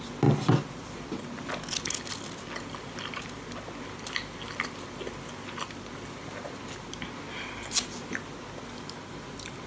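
A mouthful of cheeseburger being chewed, with faint scattered wet clicks and smacks, after two dull thumps about half a second in.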